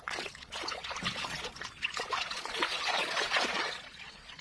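Water splashing and trickling as a hand swishes and scrubs a muddy toy truck under the surface of shallow water, with many small splashes in quick succession.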